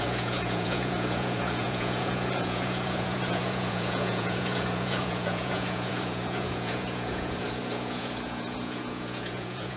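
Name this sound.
aquarium pump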